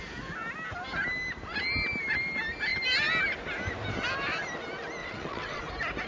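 Several gulls calling: short, high, overlapping cries, some rising and falling in pitch, starting about half a second in and busiest in the middle.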